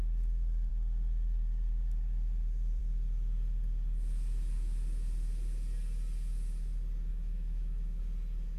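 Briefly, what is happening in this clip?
2007 GMC Acadia's 3.6-litre V6 idling steadily at about 1,000 rpm in Park, a low even hum.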